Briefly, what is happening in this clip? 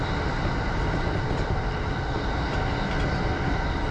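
JR East E235-series electric train running on the rails.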